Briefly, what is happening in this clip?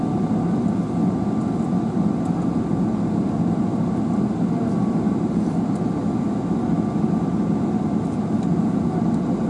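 Cabin noise inside a Boeing 777-300ER during taxi: a steady low rumble from its GE90 engines at taxi power, with a faint steady whine above it.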